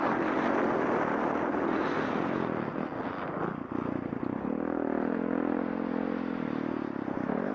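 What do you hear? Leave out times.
Dirt bike engine heard close up from the rider's onboard camera, its pitch rising and falling again and again as the throttle is worked and the gears change around the track.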